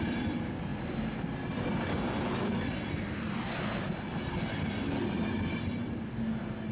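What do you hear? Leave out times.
ÖBB Taurus electric locomotive and its passenger coaches rolling slowly past, the wheels clattering over rail joints and points.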